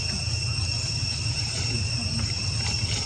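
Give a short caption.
Steady, unbroken high-pitched insect drone, with a low steady rumble underneath.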